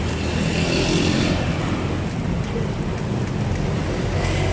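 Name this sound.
traffic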